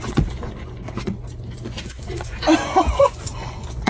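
A dog whining in a few short, high cries about three seconds in, over light rustling.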